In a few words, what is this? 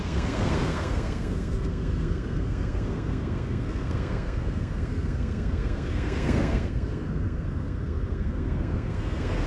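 ocean waves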